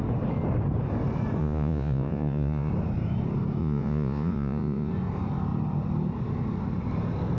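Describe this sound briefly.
Kymco SZ150 scooter's engine running on the move in traffic, with wind on the microphone.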